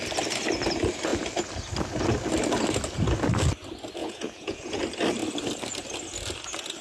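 Footsteps walking on a dirt and gravel track, an uneven run of short scuffs and knocks, stopping suddenly about three seconds in; fainter outdoor background follows.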